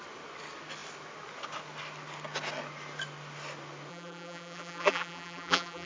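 Stiff board-book pages being handled and turned: soft rustling, then two sharp taps about four and a half and five and a half seconds in as the pages flip over and land. A faint steady low hum sits underneath.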